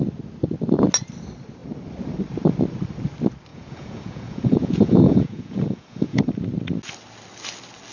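A golf club striking a ball: one sharp click about half a second in. Louder low rumbling bursts come and go around it.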